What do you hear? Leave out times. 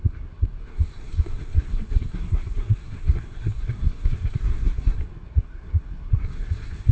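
Wind buffeting an action camera's microphone, heard as an uneven low rumble with frequent soft thumps, while a fly angler fights a hooked tarpon.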